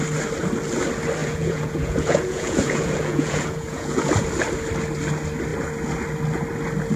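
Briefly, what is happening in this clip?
The RL28 yacht running under motor: a steady engine hum under the rush and splash of water along the hull.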